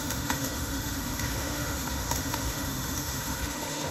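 Covered pan of masala aubergine gently sizzling and bubbling on a gas burner: a steady low hiss with a few faint pops.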